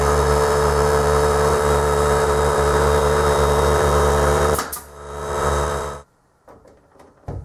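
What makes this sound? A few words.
air compressor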